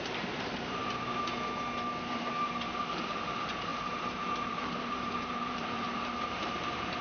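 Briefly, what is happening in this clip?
A 10-cubic-foot grate-topped mortar mixer running, its paddles churning a load of epoxy polymer concrete.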